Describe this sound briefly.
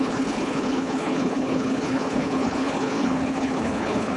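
ETR 500 high-speed electric trainset running past on the rails, with a steady low hum over the rumble of the train.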